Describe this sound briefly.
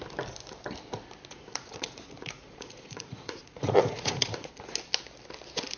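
Clear plastic wrap around a stack of baseball cards crinkling and tearing as it is pulled off. It makes a run of small crackles.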